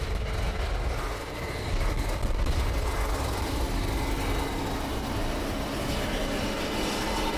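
Case IH combine harvester running as it cuts wheat: a loud, steady rumble of engine and threshing with a broad wash of noise.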